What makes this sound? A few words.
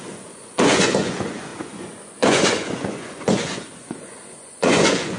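fireworks cake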